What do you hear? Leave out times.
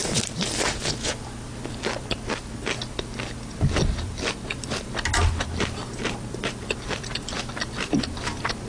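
Close-miked chewing of crisp salad greens: many small, sharp crunching clicks.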